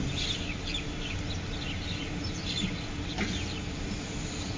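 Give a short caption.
Small birds chirping over a steady low hum.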